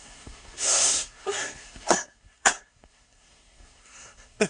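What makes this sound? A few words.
sniffing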